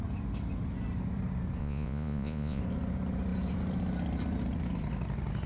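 Motorcycle engines running as bikes ride past on the street, a steady low engine note.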